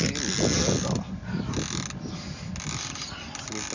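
Fishing reel working under heavy load from a big catfish: the reel's mechanism and drag clicking and whirring in several short spells, fading toward the end.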